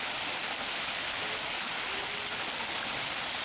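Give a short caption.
Fast-flowing river rushing steadily past the bank: a constant, even hiss of moving water.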